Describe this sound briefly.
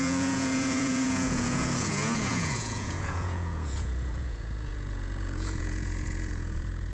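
Ski-Doo Freeride 850 Turbo snowmobile's two-stroke engine revving up and down again and again as the throttle is worked while pushing through deep, heavy snow.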